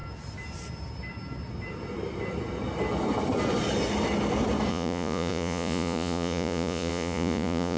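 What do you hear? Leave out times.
Korail electric commuter train rolling through a level crossing, with the crossing warning bell dinging over and over.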